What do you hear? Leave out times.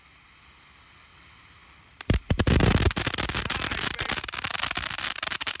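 Firehawk 'Noah's Ark' ground fountain firework spraying.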